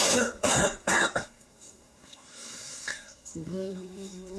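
A person coughing three times in quick succession, then near the end a voice humming one steady held note.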